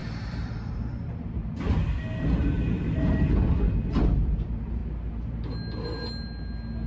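Train's sliding passenger doors closing, with a two-note chime sounding twice as they move, ending in a knock as they shut, over the steady hum of the standing train. A short high beep follows about six seconds in.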